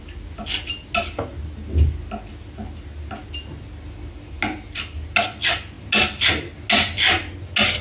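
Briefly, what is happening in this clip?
Metal putty knife scraping over a wall as it spreads and smooths relief paste across filled nail holes.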